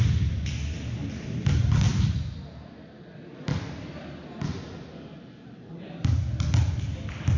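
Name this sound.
volleyball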